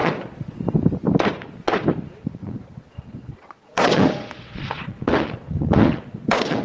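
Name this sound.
rifle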